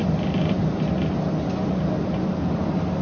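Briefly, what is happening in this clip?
Steady engine drone and road noise heard from inside the cab of a large vehicle cruising on a highway bridge, with a low hum and a few faint rattling clicks scattered through.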